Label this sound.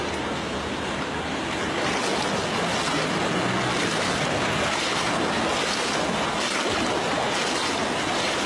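wading footsteps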